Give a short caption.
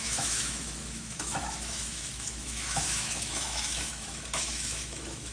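Food sizzling as it fries in hot oil, with the occasional click or scrape of a utensil stirring it.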